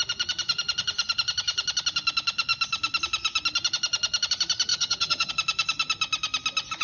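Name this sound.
dollarbird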